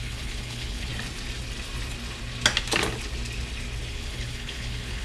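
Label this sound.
frying pan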